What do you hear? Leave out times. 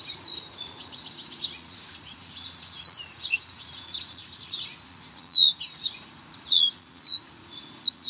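Small songbirds chirping and singing almost without pause: quick runs of short high chirps and trills, with sharp downward-sweeping notes in between.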